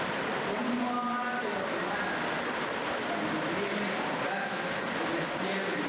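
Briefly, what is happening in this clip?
A young man reciting a poem into a microphone in a reverberant hall, his voice half-buried under a loud, steady noise that fills the whole sound.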